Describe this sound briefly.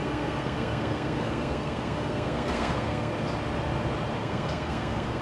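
Car ferry's engine machinery droning steadily and noisily, heard on the open deck at the stern.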